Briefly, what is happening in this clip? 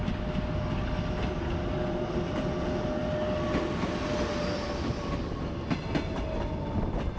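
EP1M electric locomotive hauling a passenger train, approaching and passing close by: a steady rumble that grows louder.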